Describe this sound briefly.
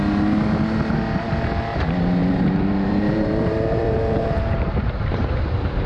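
BMW K1600GTL's inline-six engine running while the motorcycle is ridden, its pitch rising and falling again and again as the rider accelerates and eases off. There is a dense rushing noise underneath.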